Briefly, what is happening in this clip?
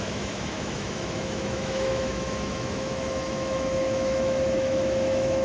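Stock Sweepers S8400 truck-mounted road sweeper working along the kerb: a steady rush of suction and gutter brush with a steady whine.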